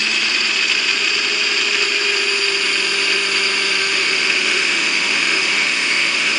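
Nutribullet blender motor running loud and steady with its milling blade fitted, grinding pumpkin seeds, linseeds and goji berries into a fine powder.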